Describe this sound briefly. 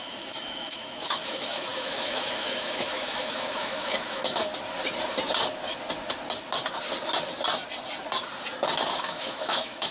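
Fried rice being stir-fried in a steel wok over a gas flame.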